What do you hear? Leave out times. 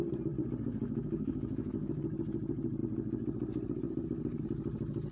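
Motorcycle engine heard from the rider's seat, running at low, steady revs.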